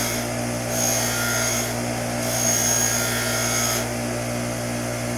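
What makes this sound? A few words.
bench grinder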